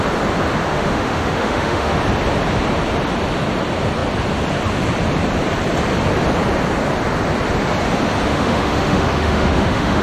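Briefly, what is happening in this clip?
Small waves breaking and washing up a sandy shore, a steady rush of surf with wind on the microphone.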